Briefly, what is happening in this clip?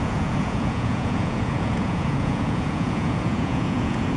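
Large ocean waves breaking close to shore: a steady, dense rush of surf noise.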